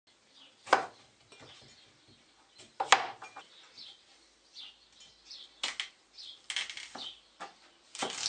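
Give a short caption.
Chef's knife cutting zucchini on a cutting board: a few separate chops through the vegetable onto the board.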